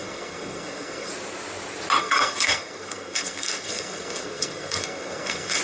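A small ceramic plate clinking and knocking against the rim of a metal kadai as whole spices are tipped off it into the pan: three sharp clinks about two seconds in, then a run of fainter taps.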